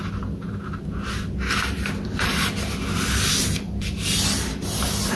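A sheet of letter-size paper being folded and its crease pressed flat by hand: faint rubbing and rustling of paper under the fingers in several short strokes.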